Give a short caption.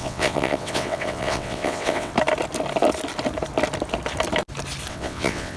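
Small cruiser skateboard rolling on a concrete sidewalk: a steady hum with many irregular ticks and crackles as the wheels pass over grit and pine needles.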